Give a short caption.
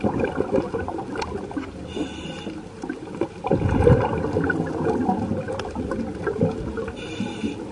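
Scuba diver breathing through a regulator underwater: a short hiss on each inhale.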